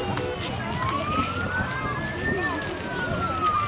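A siren wailing in one slow cycle: its pitch climbs from about a second in, peaks a little past halfway, then slides back down toward the end.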